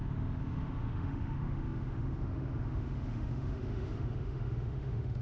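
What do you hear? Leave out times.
Engine running steadily with a low, even rumble.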